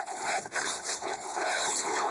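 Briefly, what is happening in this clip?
Venom RC rock crawler grinding and scraping its tyres and chassis over rock and crunching through dry leaves, in irregular bursts as it climbs.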